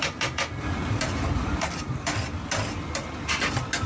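Metal spatula and masher knocking and scraping on a large flat tawa as pav bhaji is mashed and spread: a string of irregular sharp clinks over a steady low rumble.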